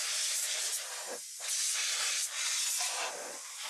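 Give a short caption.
Compressed-air blow gun hissing in long, uneven blasts as it blows leftover foam crumbs out of a heater housing.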